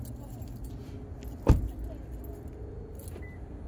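Keys jingling in a hand during a walk across a parking lot, over a low steady outdoor rumble, with one sharp knock a little before halfway.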